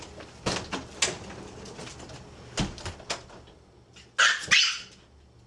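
A door shuts with a knock about two and a half seconds in. Near the end, a Pomeranian left alone gives two short barks in quick succession toward the closed door.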